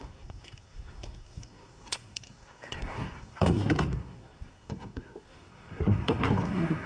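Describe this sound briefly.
A plastic kayak and its paddle being handled while getting in and setting off from a mossy bank: a series of irregular thumps and knocks.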